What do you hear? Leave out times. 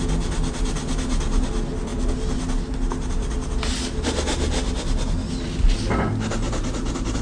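Blue pencil shading on sketchbook paper: a faint, steady scratchy rubbing of the lead over the paper, with a couple of short pauses between runs of strokes.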